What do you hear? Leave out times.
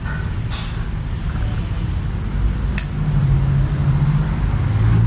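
A couple of sharp metal clicks as a diesel injection pump is handled on a steel workbench, over a steady low rumble.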